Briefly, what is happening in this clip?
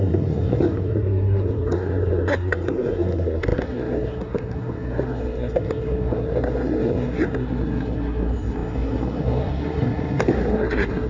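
Skateboard wheels rolling and carving on a concrete bowl, a steady rumble.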